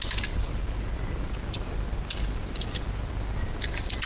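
Computer keyboard being typed on: a few separate keystrokes with pauses between them, coming quicker near the end.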